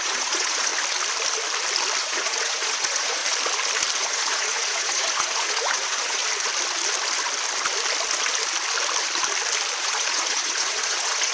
Kronach, Deutschland - Dobergrundbach
Der Dobersgrundbach Frühjahr 2013